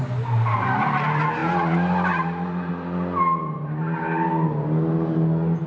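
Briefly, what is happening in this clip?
Several different car engines in turn, revving and accelerating with their pitch rising and falling.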